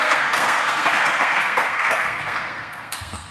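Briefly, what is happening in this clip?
Table tennis rally: the ball clicking off bats and table in quick succession, each hit ringing on in a large, echoing sports hall.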